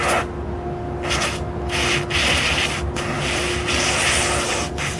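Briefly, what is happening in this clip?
Toothbrush scrubbing caked grease out of a metal airsoft gearbox shell.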